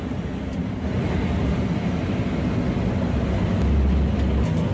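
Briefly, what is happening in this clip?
Steady engine drone and road noise heard from inside a vehicle's cab while driving at an even speed.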